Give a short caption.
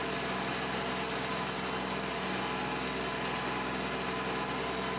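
Kubota B2140 compact tractor's diesel engine running steadily while driving a rotary tiller through a flooded paddy field.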